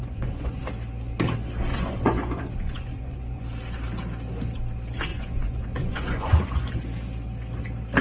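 Chunky chicken and vegetable soup being stirred in a pot with a spatula: wet sloshing and several short scrapes and knocks of the spatula against the pot, a few seconds apart, over a steady low hum.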